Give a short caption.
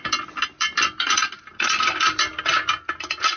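Steel M10 bolt and nut clicking and rattling against a sheet-metal plate as the nut is threaded on by hand, a quick run of small metallic ticks and knocks.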